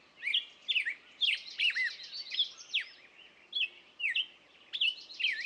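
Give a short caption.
Small songbirds chirping: many quick, overlapping short calls.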